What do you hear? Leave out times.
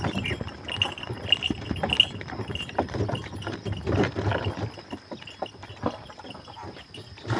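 Ox-drawn wooden cart rolling along a dirt track, its wooden frame and yoke rattling and knocking with the ox's steps.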